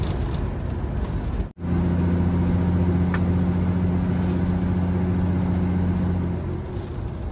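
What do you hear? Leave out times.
Diesel engine and road noise heard inside the cab of a 1998 Peterbilt 379 semi truck on the move, running steadily.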